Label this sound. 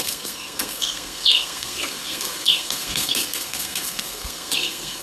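birds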